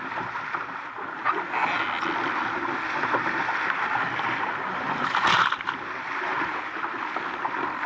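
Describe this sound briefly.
Water rushing and splashing along the hull of an RS Aero 7 sailing dinghy under sail, a steady wash of noise.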